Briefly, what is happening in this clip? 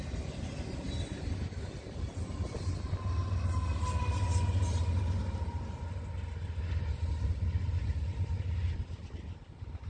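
A long freight train of autorack cars rolling past at close range, its wheels rumbling steadily on the rail with some clickety-clack.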